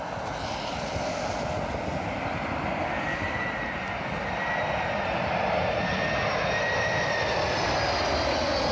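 Boeing 747-400 freighter's jet engines on landing approach: a rush of engine noise growing steadily louder, with high whining tones in it that dip slightly in pitch near the end.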